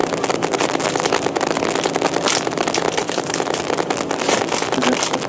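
Dense small clicks and crackling of hands pressing a RAM stick down into a motherboard slot, with the anti-static bag under the board crinkling.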